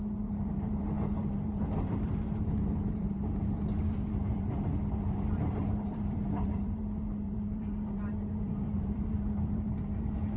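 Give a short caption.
Class 158 diesel multiple unit under way, heard from inside the carriage: a steady engine drone with one constant hum over the running noise of the train.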